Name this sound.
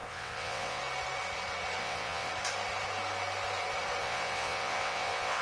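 toy track booster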